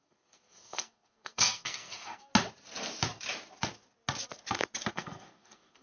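A rubber basketball bouncing on concrete and striking the wall and a small wall-mounted hoop: a string of irregular knocks and thuds.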